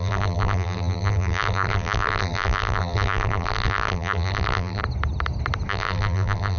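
Outdoor ambience: a low rumble of wind on the microphone, a steady high buzz, and quick irregular clicks or chirps, several a second.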